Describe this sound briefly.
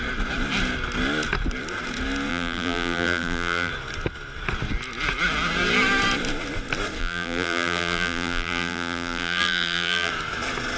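KTM 300 two-stroke dirt bike engine heard close up from the bike, revving up and down again and again as it is ridden over rough trail, with occasional knocks from bumps.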